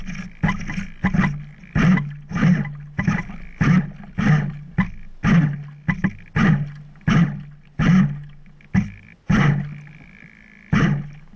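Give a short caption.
Water slapping and knocking against the hull of a stalled RC speedboat lodged in reeds, heard through the camera mounted on it.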